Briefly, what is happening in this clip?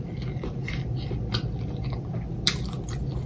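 A person chewing and crunching a fried, Hot Cheetos-crusted lobster tail. Irregular crisp crackles and clicks run throughout.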